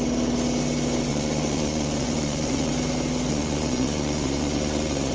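Truck engine running steadily in gear on the road, heard from inside the cab, its note settling just after a gear change.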